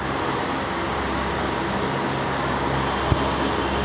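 Steady background hum and hiss of room noise, with one short click a little over three seconds in.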